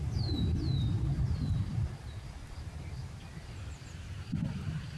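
A small bird calling with three short, falling chirps in the first two seconds, over a low rumble. About four and a half seconds in, a soft double thump as a plate is set down on the picnic cloth.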